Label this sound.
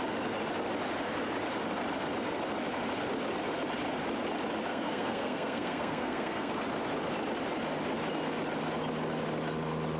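freight train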